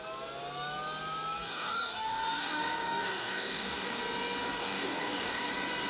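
Glowforge Pro laser cutter starting a job: its fans spin up with a rising whine that levels off into a steady whir and rush of air. The sound cuts off abruptly near the end.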